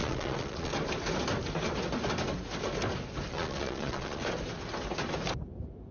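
Hail striking a car's roof and windshield, heard from inside the cabin as a dense, rapid clatter of hits. It cuts off suddenly about five and a half seconds in, leaving a much quieter low rumble of wind.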